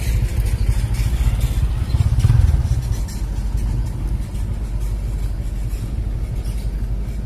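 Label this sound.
truck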